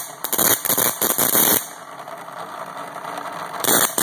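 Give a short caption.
Circa-1920s spark gap transmitter: its rotary spark gap motor runs steadily.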